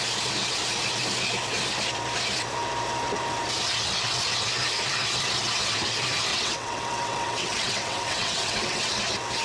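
Bench belt sander running steadily while the edge of a plywood star is sanded on the belt, a rasping hiss that swells and eases in spells as the wood is worked.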